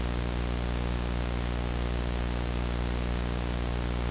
VHS VCR hum A
VHS Hum made in audacity when playing around with frequencies
80s, tape, vcr, vhs